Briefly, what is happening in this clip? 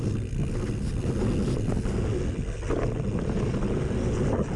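Mountain bike descending a dirt forest trail, heard on a body-mounted action camera: a steady rush of wind and tyre noise, with frequent clicks and knocks as the bike rattles over the ground.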